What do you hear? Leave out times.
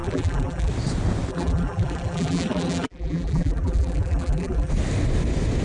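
Wind buffeting the microphone over surf breaking on a beach, a steady rushing noise heaviest in the lows.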